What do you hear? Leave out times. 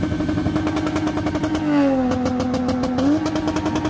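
Turbocharged Toyota JZ straight-six engine held at high revs on launch control. The note holds at one high pitch, dips to a lower pitch and comes back up again and again, with a rapid crackle through much of it.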